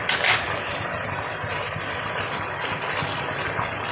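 Marinated chicken simmering and sizzling steadily in oil and ghee in a pot on a high gas flame. About half a second in, two or three sharp knocks of a utensil on the pot.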